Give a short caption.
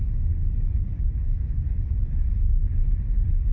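Steady low rumble of the ro-ro ferry MV Armorique under way leaving port, heard from its open aft deck, with no distinct events.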